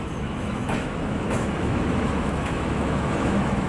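PNR diesel locomotive 2540 rolling slowly past the platform with its passenger coaches: a steady engine rumble with wheel noise, growing slightly louder as it comes close, with a few short clicks in the first three seconds.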